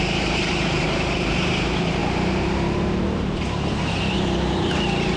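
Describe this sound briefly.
Indoor racing kart's engine running hard, its pitch rising and falling as the driver works through the corners. Short high squeals come in now and then.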